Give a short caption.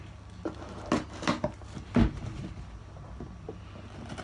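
A parcel being opened by hand.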